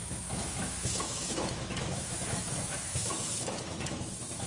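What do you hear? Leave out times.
An automatic valve assembly machine is running.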